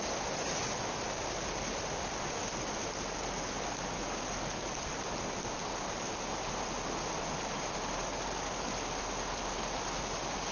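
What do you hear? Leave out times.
Shallow river running steadily over stones.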